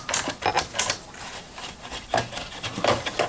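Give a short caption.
Rapid, irregular mechanical clicking from the old Hameg HM312-8 oscilloscope's switches being worked during a contact-cleaner clean.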